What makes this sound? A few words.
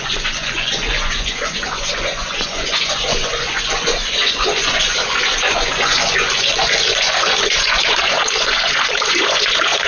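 running water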